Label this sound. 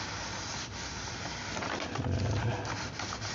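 clothes iron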